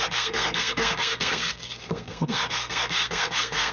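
The glued edge of a leather lighter case being sanded on a sheet of sandpaper laid flat on a wooden bench, rubbed back and forth in quick, even strokes, about five a second, with a short break about halfway. This levels the edges of the glued seam.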